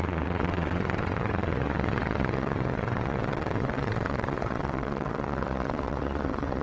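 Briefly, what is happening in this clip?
Steady drone of a helicopter overhead, mixed with the continuous rush of freeway traffic passing below.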